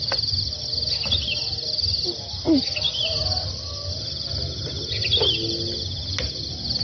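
Insects chirring steadily in a high, pulsing drone, with short falling bird chirps now and then and a sharp click about six seconds in.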